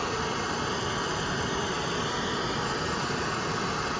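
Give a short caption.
Handheld gas torch burning with a steady roar of flame. It is heating the steering knuckle's hub bore so the new wheel bearing will press in more easily.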